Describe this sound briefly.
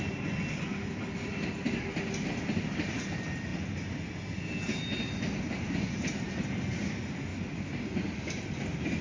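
Norfolk Southern freight train's cars rolling past close by: a steady rumble of steel wheels on rail with repeated clicks over the rail joints, and faint high wheel squeals at times.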